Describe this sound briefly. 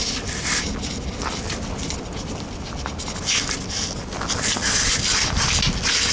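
Fire blazing in a burn barrel, crackling and hissing in irregular flurries.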